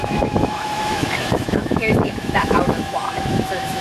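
Golf cart driving slowly along a paved path: rumbling ride noise with a steady thin whine that drops out for a couple of seconds mid-way and comes back, under low talk.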